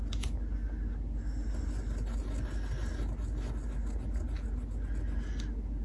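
Pencil scratching on paper in several short bursts of scribbling, each about half a second long, as small dots are filled in, with a couple of light ticks of the tip.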